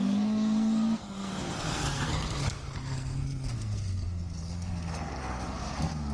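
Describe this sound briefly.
Rally cars driven flat out on a gravel stage, one after the other: each engine revs high, its note climbing through the gears and dropping sharply at each shift or lift as the car passes and pulls away.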